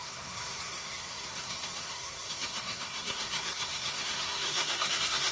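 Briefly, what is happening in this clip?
Makita cordless drill spinning a hole saw, cutting a round hole through a wooden cupboard panel.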